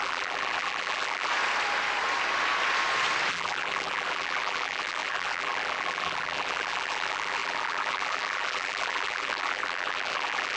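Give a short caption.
Large audience applauding steadily, with no break.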